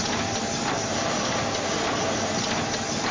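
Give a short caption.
Automatic multi-colour container screen printer running: a steady dense clatter of fast mechanical clicks over constant noise, with a faint steady tone.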